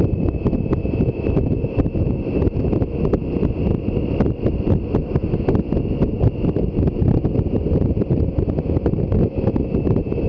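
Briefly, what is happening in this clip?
Heavy wind noise on the microphone of a BMW K1600 GTL touring motorcycle riding at road speed: a steady, low rushing, with a thin high whine running through it.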